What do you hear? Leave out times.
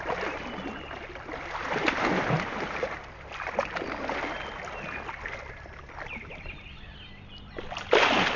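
Water splashing and churning in three surges.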